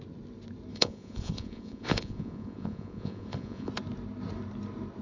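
BNSF intermodal freight train rolling past: a steady low rumble of the cars, broken by four sharp clanks about a second apart, the first the loudest.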